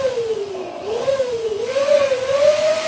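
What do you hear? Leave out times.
Electric balloon pump blowing up a latex balloon: a steady motor whine with rushing air, its pitch wavering up and down.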